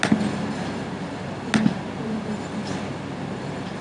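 Two sharp computer clicks about a second and a half apart, each with a small second tick, against near silence.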